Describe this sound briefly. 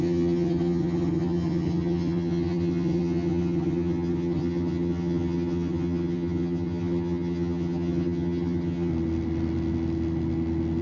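Steady cabin drone of a Boeing 737-800 heard from a window seat: the CFM56-7B jet engines and rushing air make a loud, even rumble with a few steady hum tones on top, unchanging throughout.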